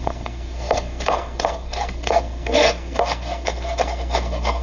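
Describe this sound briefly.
Chef's knife mincing garlic on a wooden cutting board.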